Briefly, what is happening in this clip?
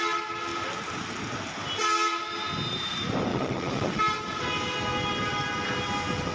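Steady hiss of heavy rain, with vehicle horns honking through it.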